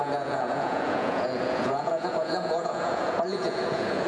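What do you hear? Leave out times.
Speech only: a man talking in Malayalam into a handheld microphone.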